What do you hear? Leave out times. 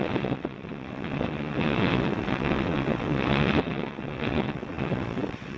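Wind blowing across the microphone in gusts.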